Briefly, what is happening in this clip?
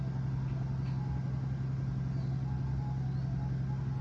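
Diesel engine of a Freightliner Century Class semi-truck idling steadily, a constant low hum and rumble.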